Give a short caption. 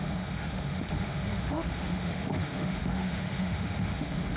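Sfenj (a Moroccan yeast doughnut) deep-frying in a pot of hot oil, sizzling steadily, with a few light clicks as a metal spoon turns it over in the oil.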